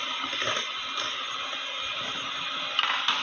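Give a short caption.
Electric hand mixer running steadily, its beaters whirring through cake batter and ticking against the sides of a stainless steel pot.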